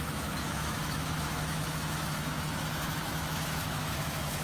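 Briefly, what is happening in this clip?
Rice combine harvester's Hino turbo-diesel engine running steadily as the machine drives off and harvests.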